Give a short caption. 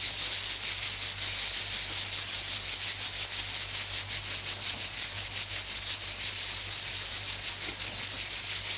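Cicadas singing: a steady, shrill, unbroken buzz.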